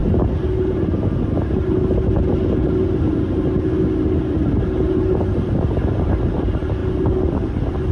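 Sightseeing boat's engine droning steadily, with wind buffeting the microphone.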